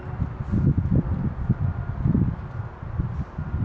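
Wind buffeting the microphone in irregular gusts of low rumble.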